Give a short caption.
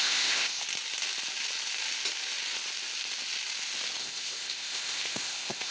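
Soaked black chickpeas frying with onions in hot mustard oil in a kadhai, sizzling as they are stirred.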